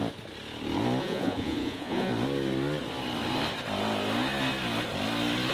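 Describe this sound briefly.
Enduro dirt bike engines revving hard under load on steep, rough climbs, the pitch rising and falling over and over as the riders work the throttle.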